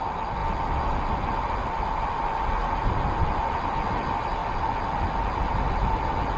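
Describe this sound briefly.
Wind rushing over the microphone and tyre noise from a road bike coasting downhill, with a steady mid-pitched whine throughout.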